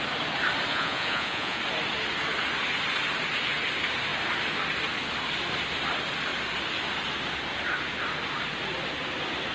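Waterfall pouring over rocks into a pool: a steady, even rush of falling water.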